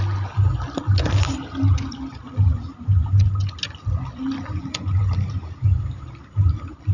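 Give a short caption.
River water splashing as a fishing lure is worked back across the surface.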